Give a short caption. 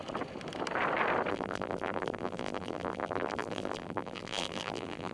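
Wind buffeting the microphone of a camera on a moving bicycle, in uneven gusts.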